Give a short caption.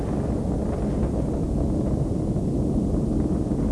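Long March 4C rocket's first-stage engines during liftoff and climb: a steady, deep rumble.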